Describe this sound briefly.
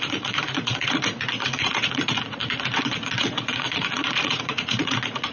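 Fast, continuous typing on a Heca Tech Piano mechanical keyboard fitted with stock, unlubricated Cherry MX Red linear switches.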